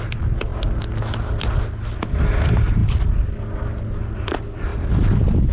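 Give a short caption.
Parachute gear being handled: nylon risers and suspension lines rustling and scraping, with many sharp clicks of the hardware, over a steady wind rumble on the microphone.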